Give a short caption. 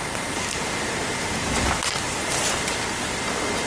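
Light clicks and taps of cardboard Christmas ornament discs being handled and knocked together.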